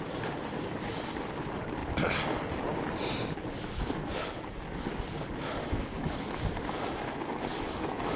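Fat bike riding along a packed snow trail: a steady rush of the wide tyres on snow and wind on the camera microphone, with a sharp knock about two seconds in.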